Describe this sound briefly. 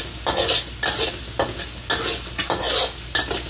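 Chopped shallots and garlic sizzling in oil in a steel wok.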